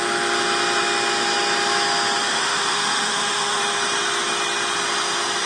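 Steady electric drone of a homemade CNC machine's small router spindle and dust-collection vacuum running, holding several constant tones with no change in pitch.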